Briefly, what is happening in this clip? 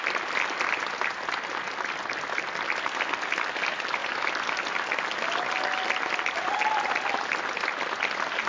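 Audience applauding.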